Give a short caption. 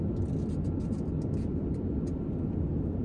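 Steady airliner cabin noise.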